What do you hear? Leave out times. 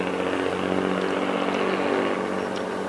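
Class 108 Derby Lightweight diesel multiple unit approaching, its diesel engines running with a pitched note that steps up and down.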